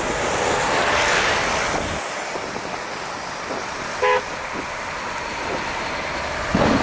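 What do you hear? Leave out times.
City street ambience in a snowstorm.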